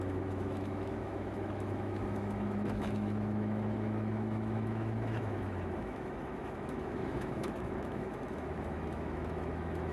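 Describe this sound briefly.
Cabin sound of a Renault Supercinq Campus being driven hard on a wet road.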